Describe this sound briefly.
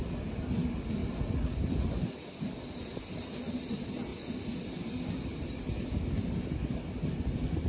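Nightjet sleeper train rolling slowly into a terminus station, with a steady rumble of wheels on the rails and quick clattering clicks over the points in the first part.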